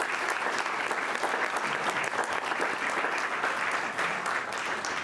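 Audience applauding steadily, then dropping off at the very end.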